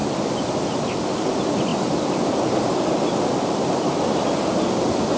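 Steady outdoor rushing noise, even in level, with a few faint high chirps about a half and one and a half seconds in.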